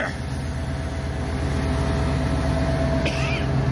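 Diesel locomotive engine idling: a steady low rumble with a faint higher tone held over it for most of the time.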